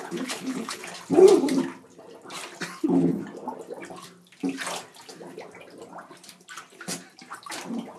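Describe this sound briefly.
Dachshund in a bathtub digging at the drain plug: water sloshing and claws scrabbling and knocking on the tub.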